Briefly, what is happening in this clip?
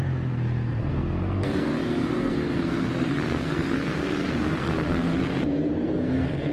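KTM supermoto's single-cylinder engine ridden hard, revving up and dropping back again and again as it shifts through the gears, heard from a camera mounted on the bike.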